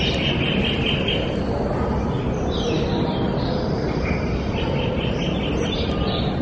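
Bird calls, several bursts of high chirping and trilling, over a steady low rumble of background noise.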